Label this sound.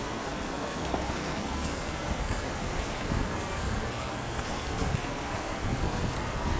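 footsteps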